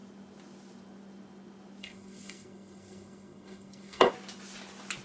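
Stemmed wine glass set down on a granite countertop: one sharp clink about four seconds in, followed by a couple of lighter taps, over a steady low hum.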